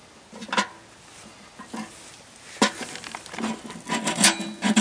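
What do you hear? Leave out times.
Sticks and kindling clicking and snapping as they are laid onto a freshly lit birch-bark and fatwood tinder fire.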